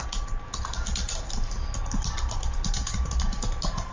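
Typing on a computer keyboard: an irregular run of quick keystroke clicks as a search phrase is typed out.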